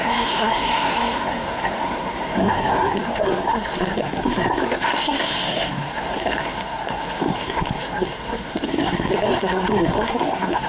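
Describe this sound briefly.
Underwater sound of a scuba diver's breathing through a regulator: exhaled bubbles gurgle in recurring bursts, three of them strong, with shorter hissing breaths between, over a steady underwater hiss.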